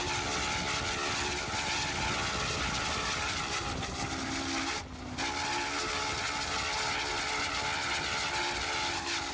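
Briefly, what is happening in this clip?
Wind and road noise from a car pacing the train.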